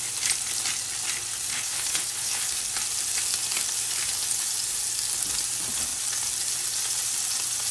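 Ground-beef burger patties frying in hot olive oil in a long skillet on high heat: a steady sizzling hiss with scattered crackles and pops.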